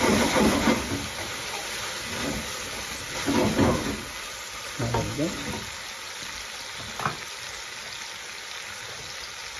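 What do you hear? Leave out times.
Curry base of tomato paste in an aluminium pan sizzling on a gas hob just after hot water has been added.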